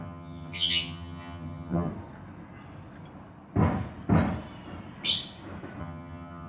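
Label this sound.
magpie-robin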